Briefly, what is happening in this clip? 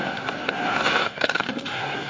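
Jet ski engine running beneath a steady rush of water and wind. Its pitch shifts a couple of times.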